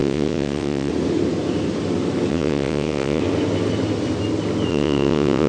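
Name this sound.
motorcycle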